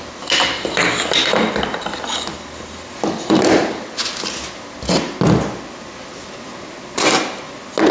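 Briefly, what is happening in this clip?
Antique wooden plow plane and small tools being handled and set down on a hardboard workbench top: a series of irregular wooden knocks and clatters.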